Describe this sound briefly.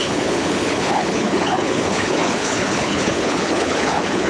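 Freight train's covered hopper cars rolling steadily past: a continuous rumble of steel wheels on rail with clickety-clack over the rail joints. Brief high squeaks are scattered throughout.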